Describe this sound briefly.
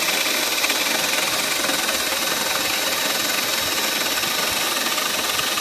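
CNC milling machine running an end mill through clear plastic in a finishing pass that cleans up the first rough cut, a steady hiss of cutting under a high spindle whine.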